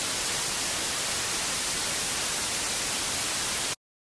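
Steady hiss of white-noise static, starting abruptly and cutting off suddenly just before the end.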